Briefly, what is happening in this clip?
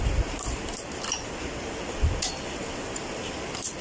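Light metallic clicks and clinks, at irregular intervals, of a transfer tool picking stitches off a knitting machine's metal needles and moving them onto the neighbouring needles. A few soft low thumps are mixed in.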